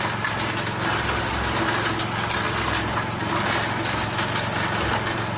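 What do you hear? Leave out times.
Vezdekos TS 1000 walk-behind brush mower's engine running steadily under load as it is pushed through tall dry weeds and saplings, with a constant crackle and snapping of woody stalks being cut.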